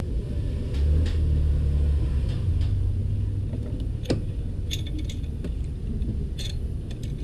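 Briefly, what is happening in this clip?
Steady low background rumble, with scattered light clicks and small metallic ticks of a spark plug and a tool being handled and fitted by hand.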